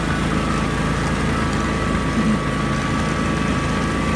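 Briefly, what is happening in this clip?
A John Deere riding lawn tractor's engine running steadily while driving across grass, heard from the seat, with a steady high whine above the engine.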